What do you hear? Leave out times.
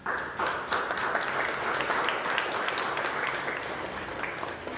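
Audience applauding.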